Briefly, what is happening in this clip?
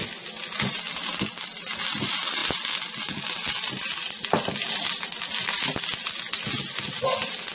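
Whole jalapeño peppers sizzling in oil on a hot nonstick electric griddle: a steady hiss with frequent small crackles and pops. The sizzle starts suddenly as the first pepper touches the surface.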